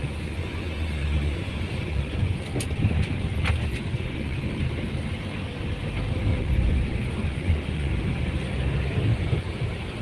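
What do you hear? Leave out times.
Car driving, heard from inside the cabin: a steady low engine and road rumble with tyre noise, and a few light clicks and rattles scattered through it.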